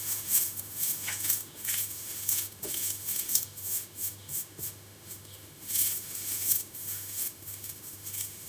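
Hands kneading a soft, sticky yeast dough on a floured countertop: a quiet, irregular run of short handling noises.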